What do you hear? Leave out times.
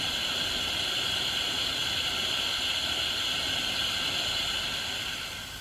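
Steam hissing loudly out of an 1890s Atlas automatic stationary steam engine around its cylinder.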